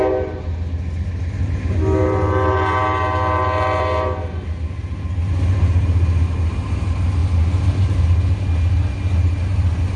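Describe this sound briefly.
Diesel freight locomotives sounding a multi-tone air horn at a grade crossing: a shorter blast.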